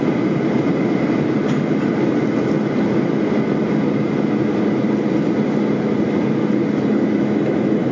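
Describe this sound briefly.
Steady cabin drone of a jet airliner in its climb after takeoff: engine hum and rushing air, with a steady low tone and a fainter high tone.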